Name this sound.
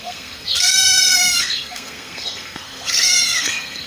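goat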